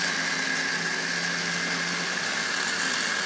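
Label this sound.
blender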